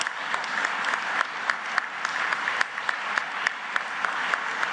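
Audience applauding: a steady patter of many hands clapping, with some sharper single claps standing out.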